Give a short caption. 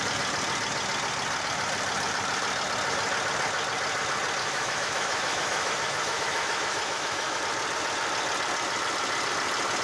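Tractor engine running steadily.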